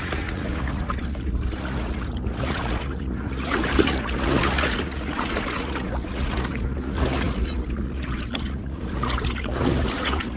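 Water rushing and slapping along a fishing kayak's hull as it moves through light chop, with wind on the microphone.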